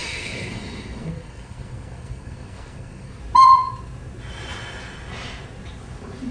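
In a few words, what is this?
whistle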